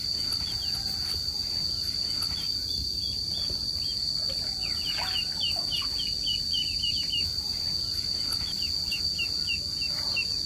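A steady, high-pitched insect drone, with ducklings peeping in quick runs of short, falling chirps, thickest in the middle of the stretch.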